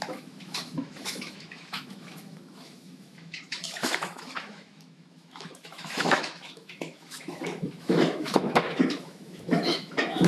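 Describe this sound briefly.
Sheets of paper rustling, shuffling and being handled on a meeting table, in uneven bursts with small knocks and bumps.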